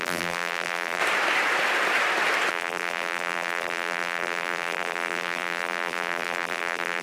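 A large audience of legislators applauding in a big hall, the clapping starting at once and holding steady.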